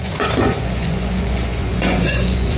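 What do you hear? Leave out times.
Hot oil sizzling in a kadai as pieces of lentil-coated fried eggplant are lifted out.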